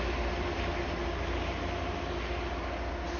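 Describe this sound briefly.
Diesel push-pull commuter train pulling out past the platform, its rear locomotive pushing: a steady engine hum over wheel and rail rumble that fades as the train moves away.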